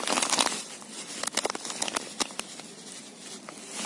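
Irregular crinkling and crackling close to the microphone, with scattered sharp clicks, busiest in the first second and again near the end.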